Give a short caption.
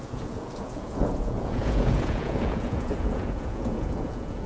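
Thunderstorm: rolling thunder rumbling over steady rain.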